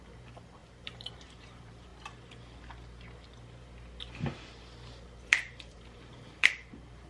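Close-miked chewing of a soft mouthful of mac and cheese, with faint wet mouth clicks throughout and two sharper clicks in the second half.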